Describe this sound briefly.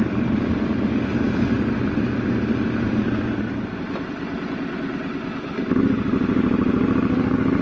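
Triumph Scrambler 1200 XC's parallel-twin engine running on the move, its note rising and falling as the throttle is opened and closed.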